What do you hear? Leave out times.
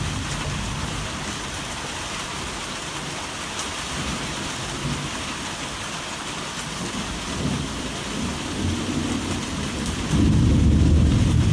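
Heavy rain falling steadily, with a roll of thunder.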